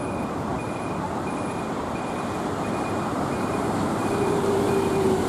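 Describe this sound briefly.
Road traffic: buses and trucks driving past with a steady rumble of engines and tyres. The sound changes abruptly at a few cuts.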